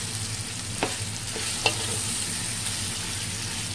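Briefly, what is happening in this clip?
Raw chicken pieces being stirred into a sizzling tomato and onion base in a metal pot with a spatula: a steady frying sizzle over a constant low hum, broken by a few sharp knocks of the spatula against the pot.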